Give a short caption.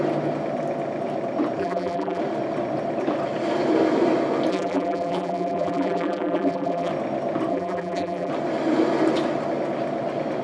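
A steady droning hum with a constant tone, with a few faint sharp clicks, likely from a fork on the plate, and quiet chewing.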